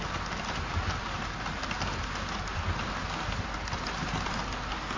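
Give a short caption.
HO scale model train running on KATO Unitrack, its wheels and motor making a dense, steady clatter on the track.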